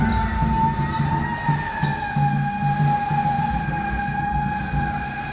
Chongjian St., Tamsui Dist., New Taipei City - Walking in the old alley
Walking in the old alley, temple fair
New Taipei City, Taiwan